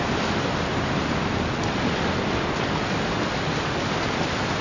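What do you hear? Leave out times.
Ocean surf on a beach: a steady rushing wash of waves with small swells in loudness as waves break.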